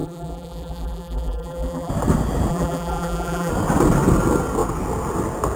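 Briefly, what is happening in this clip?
Nottingham Bombardier Incentro tram pulling away past close by. Its electric traction motors whine, rising in pitch as it gathers speed, over the rumble of its wheels on the rails.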